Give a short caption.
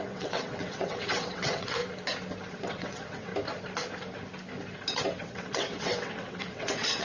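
A metal spoon stirring a thin tamarind-and-spice mixture in a small pan, clinking and scraping against the pan at irregular intervals. A steady low hum runs underneath.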